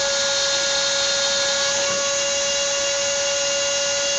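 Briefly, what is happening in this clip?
Dremel rotary tool working as the spindle of a homemade CNC machine, running at a steady whine as its bit engraves lines into a clamped sheet.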